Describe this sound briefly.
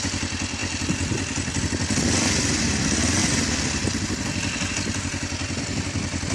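Kawasaki ER-5's 500 cc parallel-twin running through an aftermarket Akrapovic exhaust, idling with an even, rapid pulse.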